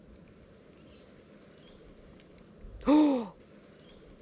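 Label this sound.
human voice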